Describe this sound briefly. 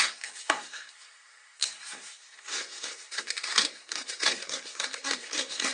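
Hand work on a wooden workbench: scattered taps and clicks as small pieces are handled and set down.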